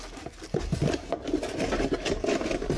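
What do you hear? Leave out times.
Cardboard box being handled and a cook kit in a mesh netting pouch slid out of it.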